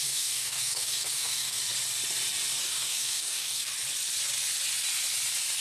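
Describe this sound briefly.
Small whole fish sizzling as they fry in hot oil in a nonstick pan, a steady hiss throughout, with occasional light clicks.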